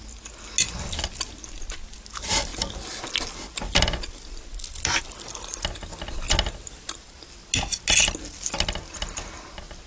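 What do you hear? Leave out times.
Close-miked eating sounds: a metal fork stirring and scraping through Maggi instant noodles and a fried egg on a plate, with scattered sharp clicks and taps of the fork, and chewing between mouthfuls.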